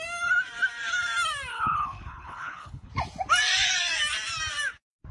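A toddler crying and screaming in two long, high-pitched wails that rise and fall in pitch, the second starting about three seconds in. The sound cuts out briefly near the end.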